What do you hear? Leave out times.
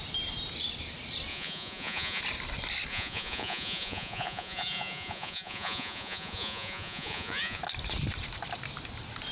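Squirrel chattering in quick runs of short, high calls.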